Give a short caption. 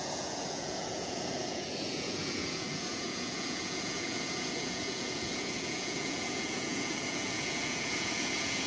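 RC model jet's miniature gas-turbine engine running: a high thin whine over a rushing exhaust, growing steadily louder as the jet comes closer.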